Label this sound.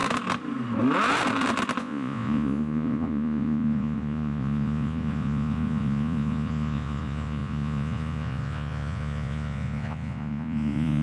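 car exhaust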